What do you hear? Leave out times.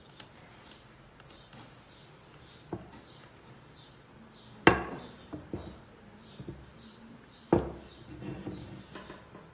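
Wood and hand tools handled on a wooden table: several sharp knocks as pieces of wood and a try square are set down, with soft rubbing and scratching between, as of a pencil marking wood.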